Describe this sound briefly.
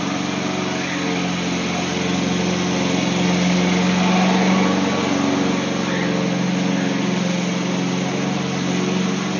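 Honda walk-behind lawn mower's single-cylinder four-stroke engine running steadily under mowing load, its sound growing louder and fainter as the mower is pushed back and forth.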